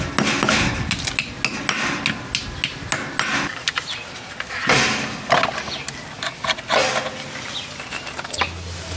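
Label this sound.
power drill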